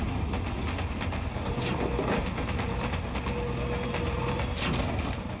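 JCB backhoe loader's diesel engine running under load while its bucket pushes down brick walls, with a few sharp crashes and a faint whine in the middle.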